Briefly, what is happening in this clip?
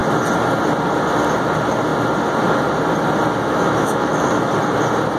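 Steady drone of large 100-ton Trane air-cooled condensing units running, with a few faint steady hum tones under the fan noise.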